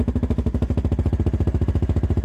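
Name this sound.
ATV engine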